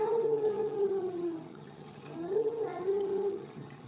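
A baby vocalizing in long, drawn-out vowel sounds: one held for nearly two seconds and sliding slowly down in pitch, then a second, shorter one that rises, dips and levels off about two and a half seconds in.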